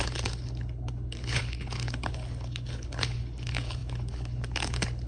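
Small clear plastic bags of diamond-painting drills crinkling as they are handled, in irregular bursts of crackle.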